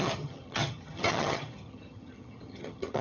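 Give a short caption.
Metal hand tools clattering and clinking in a metal toolbox as it is rummaged through.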